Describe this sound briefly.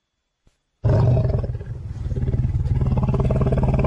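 Lion vocalising in low, pitched growls and roars, heard in three stretches that start and stop abruptly with dead silence between them.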